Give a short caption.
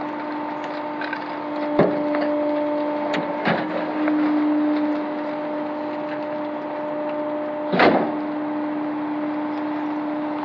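Rear-loader garbage truck compacting cushions and household junk: a steady droning hum from the truck's packer machinery, broken by sharp cracks and snaps as things in the hopper break.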